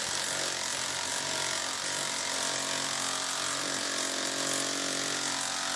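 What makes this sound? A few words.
impact driver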